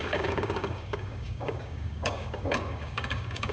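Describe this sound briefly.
Plastic clicks and rattles from a BMW E92 dashboard trim strip being handled while its clips and connectors are pulled loose behind it: scattered sharp clicks.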